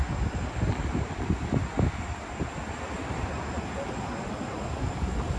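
Wind buffeting the microphone outdoors, a low, uneven rumble with a few faint knocks.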